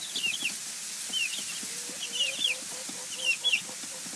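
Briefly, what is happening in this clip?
Young Rhode Island Red and Plymouth Rock chicks peeping constantly in short high cheeps, with lower clucking calls coming in spells.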